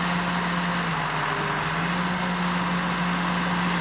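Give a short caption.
A 1987 John Deere 70 excavator's four-cylinder diesel engine running steadily while the boom, arm and bucket are worked, its note dipping briefly several times, with a couple of short knocks early on.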